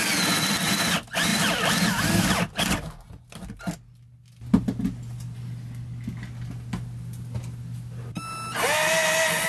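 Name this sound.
power drill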